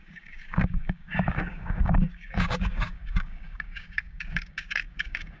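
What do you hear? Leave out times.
A knife being driven through a spiny lobster's tail shell by tapping it with a stick.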